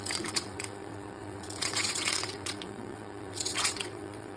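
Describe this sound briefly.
Water at a rolling boil in a pot.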